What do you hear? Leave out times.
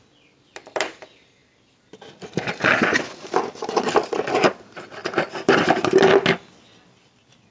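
Plastic packaging crinkling and rustling as carburetor kit parts are handled in a cardboard box, in two long bouts with a few separate short clicks and knocks between them.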